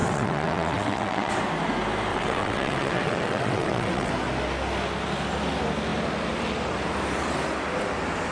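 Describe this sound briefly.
Diesel engine of a Scania articulated lorry driving past at low speed.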